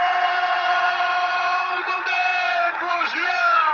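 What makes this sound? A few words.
commentator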